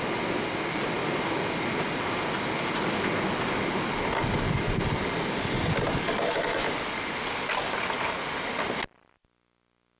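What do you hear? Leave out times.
Steady hiss of an old camcorder recording.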